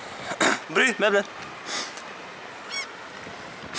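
A man shouting 'Bry!' once about half a second in, followed near the end by a brief faint high chirp.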